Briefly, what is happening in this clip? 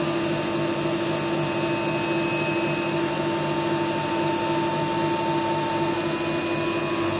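CNC milling machine cutting metal with an end mill under a flood-coolant spray: a steady whine with several held tones over the hiss of the coolant.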